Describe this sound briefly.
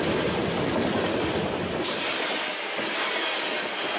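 Freight train's coal hopper cars rolling past at close range: a loud, steady rumble of steel wheels on rail with a rhythmic clickety-clack over the joints and faint high wheel squeal.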